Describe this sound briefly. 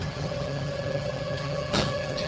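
Strong wind rushing and buffeting over the microphone, with steady low droning tones underneath.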